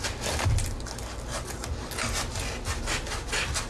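A knife sawing through packing tape and the cardboard of a mailer package: a run of irregular scratching strokes, one a little louder about a second in.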